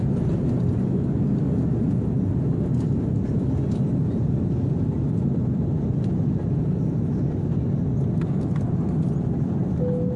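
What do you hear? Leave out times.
Cabin noise of an Airbus A330 on its takeoff roll and liftoff: the engines at takeoff thrust make a loud, steady rumble, with faint scattered clicks and rattles.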